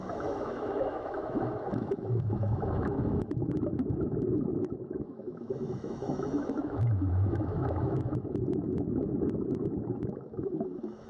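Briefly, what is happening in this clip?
Scuba regulator breathing heard underwater.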